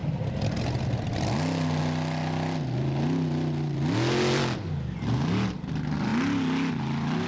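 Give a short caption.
Monster truck engine revving hard over and over, its pitch climbing and falling with each burst of throttle.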